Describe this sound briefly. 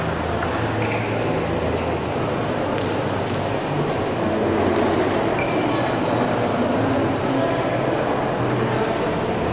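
Table tennis rallies: a celluloid ball clicks sharply off rackets and the table.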